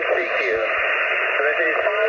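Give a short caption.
Single-sideband voice traffic on the 11-metre band at 27.540 MHz, received on an Icom IC-706MKIIG transceiver and played through its speaker: narrow, tinny speech over a steady hiss of static.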